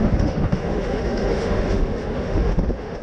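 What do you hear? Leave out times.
Wind buffeting the microphone of a GoPro mounted on a racing bicycle moving at about 20 mph, over a rough, uneven road rumble.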